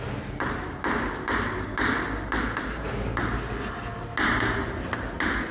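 Chalk writing on a blackboard: a string of short scratchy strokes and taps, about two a second, as letters are written.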